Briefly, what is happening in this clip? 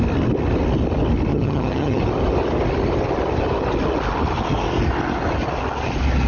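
Loud, steady rumbling noise of wind buffeting the microphone, mixed with passing street traffic.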